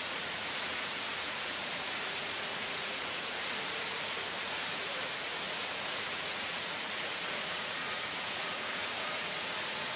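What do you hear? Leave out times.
Rushing white water of river rapids and a small cascade pouring over rocks.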